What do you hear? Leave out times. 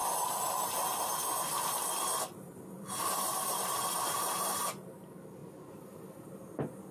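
Hissing spray in four bursts.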